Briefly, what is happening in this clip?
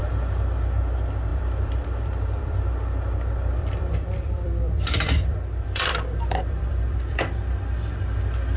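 Steady low hum.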